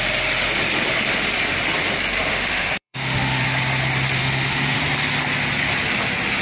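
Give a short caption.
Car engines running at low speed as SUVs tow trailers loaded with tractors past, over a steady road noise.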